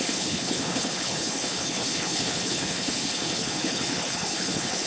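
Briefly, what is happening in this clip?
Small vertical band sawmill running steadily, its blade ripping lengthwise through a mahogany log.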